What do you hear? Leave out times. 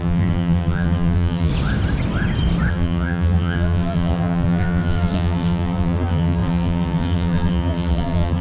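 Rural outdoor ambience: a steady high insect drone, with two short runs of quick ticking chirps.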